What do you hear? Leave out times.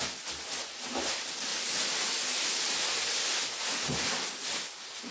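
Plastic wrap crinkling and rustling as it is pulled off a resin 3D printer, with a few knocks as the printer is handled on a wooden table.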